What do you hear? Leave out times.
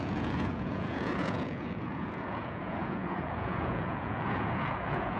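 Jet engine roar from the Frecce Tricolori's Aermacchi MB-339 jets flying low past.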